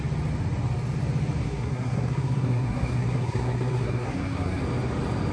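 EMD diesel-electric locomotives running at full throttle (notch 8): a loud, steady low engine drone with a rapid throb.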